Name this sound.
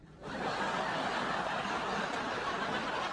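audience laughter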